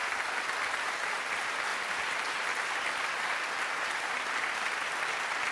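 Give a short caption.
Large audience applauding steadily, a sustained, dense round of clapping.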